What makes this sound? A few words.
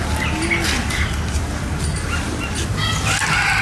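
rooster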